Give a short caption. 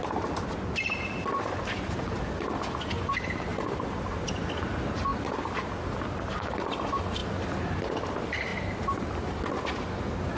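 Tennis serve and baseline rally on a hard court.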